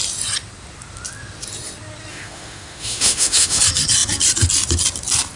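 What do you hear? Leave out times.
Knife cutting and scraping through the scaled skin of a large fish in three spells of quick rasping strokes.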